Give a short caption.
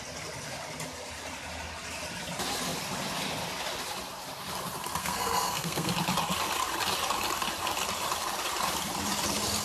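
Model train running round a layout.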